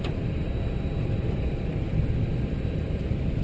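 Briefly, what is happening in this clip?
Steady low rumble and hiss inside an Airbus A320 cockpit as the airliner taxis.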